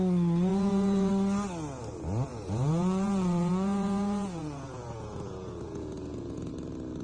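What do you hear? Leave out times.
Chainsaw bucking a log into firewood rounds: the saw is blipped a few times.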